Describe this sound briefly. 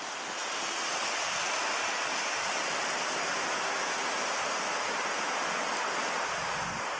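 Rushing water of a shallow, rocky river running over boulders: a steady hiss.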